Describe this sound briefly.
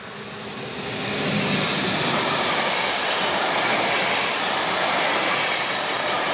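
ÖBB passenger train of City Shuttle coaches passing close by, wheels running on the rails.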